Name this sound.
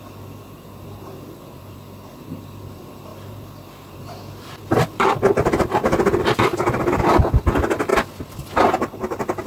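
fabric handling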